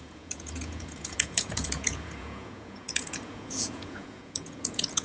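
Computer keyboard keystrokes in irregular clusters of quiet clicks as a shell command line is edited and retyped.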